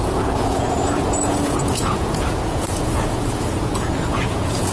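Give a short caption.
Dogs playing.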